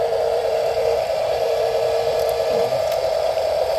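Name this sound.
RC dump truck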